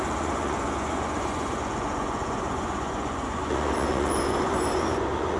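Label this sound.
train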